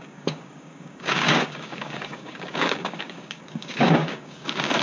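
Crinkling of a plastic bag of potting soil being handled, in several short bursts, the loudest with a thump about four seconds in.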